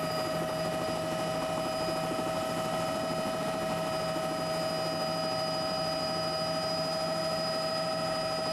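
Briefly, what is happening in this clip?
Light aircraft's engine and rotor or propeller drone heard from inside the cabin: a loud, steady drone with several steady whining tones over it.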